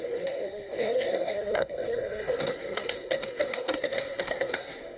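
A steady mechanical drone runs throughout, broken by sharp, irregular cracks of airsoft gunfire and BB impacts, which come thicker from about two seconds in.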